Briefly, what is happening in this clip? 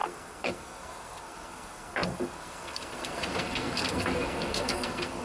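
Mechanical clicks and knocks from the hand-cranked turret and sight controls inside an armoured personnel carrier, over a steady low hum.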